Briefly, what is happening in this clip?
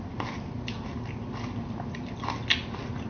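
Close-miked chewing and mouth sounds of a woman eating bibimbap (rice mixed with sautéed vegetables) by the spoonful, with many small scattered clicks from mouth and spoon against the stainless steel bowl. A faint steady low hum runs underneath.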